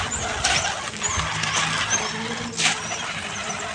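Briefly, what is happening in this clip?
Small electric RC rock crawler driving slowly over gravel while towing a loaded trailer: tyres crunching on loose stones, with a low motor and gearbox hum.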